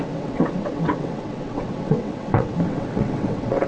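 Handling sounds from the plastic case of a Plessey PDRM 82 survey meter being turned in the hands: a few faint clicks and one sharp click about two and a half seconds in, over low room hiss.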